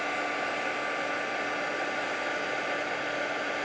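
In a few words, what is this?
heat gun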